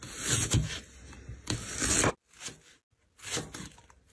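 Kitchen knife slicing fresh ginger root and then scallion stalks on a cutting board: about four short, crisp tearing cuts, the loudest ending in a sharp knock of the blade on the board about halfway through.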